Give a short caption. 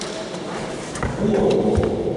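People talking in a large, echoing gym hall.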